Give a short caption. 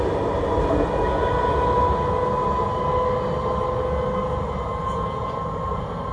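Electric multiple-unit suburban train running along the platform and drawing away, its wheels and running gear giving a steady whine with slowly drifting tones, fading gradually as it recedes.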